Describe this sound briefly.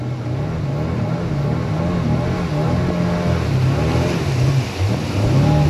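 Longboat's outboard motor running.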